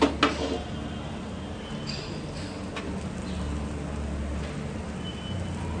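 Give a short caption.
Egg bites frying in oil in the cups of an appam pan, a steady sizzle.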